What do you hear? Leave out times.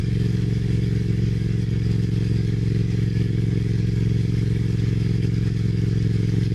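Triumph Speed Twin's parallel-twin engine running under way, heard from on the bike.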